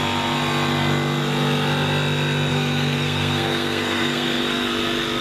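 Cordless DeWalt jigsaw cutting through the van's sheet-metal roof panel, running steadily under load.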